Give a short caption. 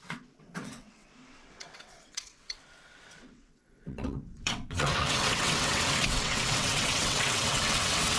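Water running steadily from a bathtub spout into the tub, as a single-handle Moen valve with a freshly fitted 1225B cartridge is tested.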